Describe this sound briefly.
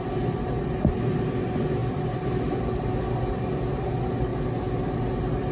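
Steady mechanical hum of commercial kitchen equipment, a fan-driven oven or ventilation.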